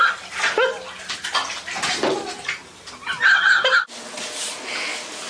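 A toddler's high-pitched squeals and bathwater splashing in a bathtub. The sound cuts off suddenly about four seconds in, leaving faint room tone.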